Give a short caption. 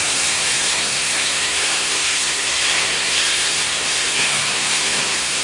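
Boneless chicken strips sizzling in oil in a non-stick frying pan as they are stirred with a spatula.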